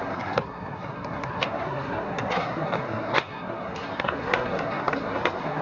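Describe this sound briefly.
Inline skate wheels rolling and scraping on an outdoor asphalt rink in a steady rumble.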